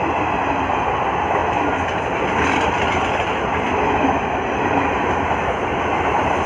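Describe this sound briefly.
A diesel-hauled express train running through the station at speed.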